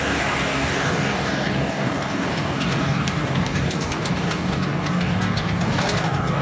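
P-51 Mustang's Packard Merlin V-12 aero engine running steadily on the ground, a deep drone with a faint crackle through the second half. A loud sharp crack comes near the end.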